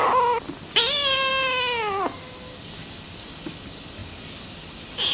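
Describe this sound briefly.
Young kitten meowing over and over.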